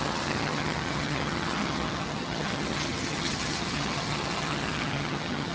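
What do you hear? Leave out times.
Road traffic on a wet street: a steady hiss of tyres on wet tarmac.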